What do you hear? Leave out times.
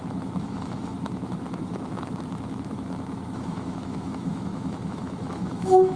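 Diesel locomotive engine running at idle.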